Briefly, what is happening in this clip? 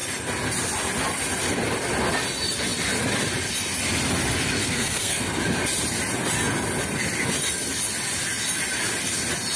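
Heavy loaded freight wagons rolling past close by: a steady rumble of steel wheels on rail.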